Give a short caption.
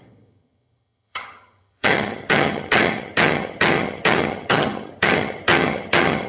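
Steel hammer blows with a metallic ring, striking a hinge pin tool to drive a stuck door hinge pin. The blows come in quick groups of about three with short pauses.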